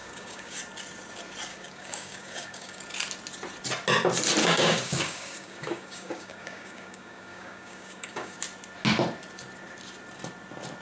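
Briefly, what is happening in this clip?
Scissors snipping through paper in a series of short, separate cuts.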